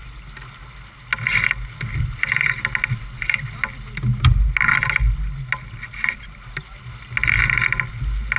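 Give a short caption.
J/24 sailboat's hull working through choppy water.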